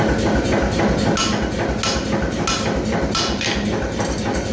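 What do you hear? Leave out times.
Hand hammer striking a hot steel bar in a swage on the anvil to shape an acorn head.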